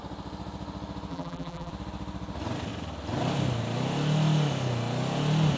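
2019 Honda CB500X's parallel-twin engine idling with an even exhaust pulse, then revved up and let back down from about two and a half seconds in.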